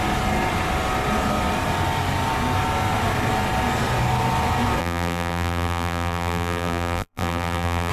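Steady background hiss with a low hum underneath, unchanging throughout, broken by a short dropout to silence about three-quarters of the way through.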